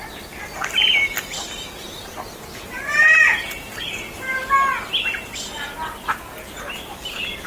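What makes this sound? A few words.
chicks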